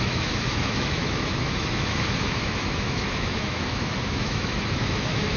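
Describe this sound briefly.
Steady traffic on a rain-wet city street: cars and motorbikes passing, their tyres hissing on the wet road over a constant low rumble.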